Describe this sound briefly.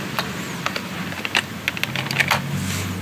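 Keys pressed one at a time on a computer keyboard, a few separate clicks as a short command is typed.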